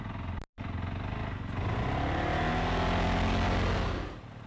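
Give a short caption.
Quad ATV engines running up close and revving as the machines pull away.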